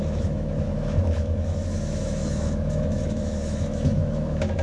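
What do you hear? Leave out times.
Boat's outboard motor running steadily, a constant low hum with a steady higher drone, over wind and water hiss.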